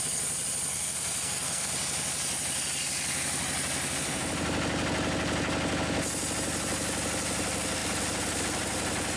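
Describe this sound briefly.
Band sawmill running and sawing through a large red bayur (Pterospermum) log: a loud, steady machine noise with the hiss of the blade in the wood.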